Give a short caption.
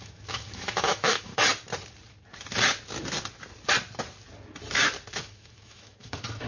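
Cellophane wrap crinkling as hands press and smooth it over a tray.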